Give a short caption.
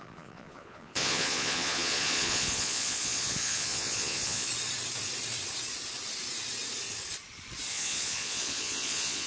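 Angle grinder with an abrasive cut-off disc cutting through curved steel tube.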